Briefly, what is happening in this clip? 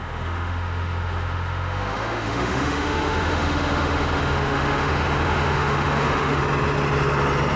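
A farm tractor's diesel engine running under load as it pulls a disc harrow through ploughed soil, its pitch stepping up and down.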